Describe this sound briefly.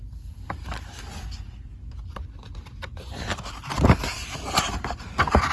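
A picture-book page being turned by hand: paper rustling and sliding, with a few light handling taps.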